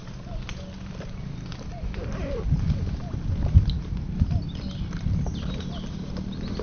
Millemont, France - Storm in forest, thousand of baby frogs around us
Recording around a lake during a storm. We observed during the recording thousand of baby frog around us.
made by Martiño y Madeleine
28 mai 2018 14h34
recorded with PCM D-100